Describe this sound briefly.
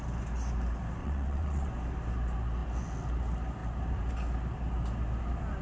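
JR West 221 series electric train pulling away from a station, heard from the front of the car.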